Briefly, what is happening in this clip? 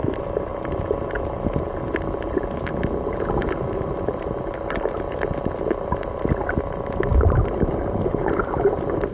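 Underwater sound from a camera held below the surface over a coral reef: a continuous muffled watery rush with scattered fine crackles.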